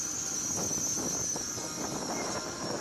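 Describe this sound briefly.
Kawasaki KLX300SM motorcycle under way: wind rushes and buffets over the microphone, and the engine runs steadily beneath it.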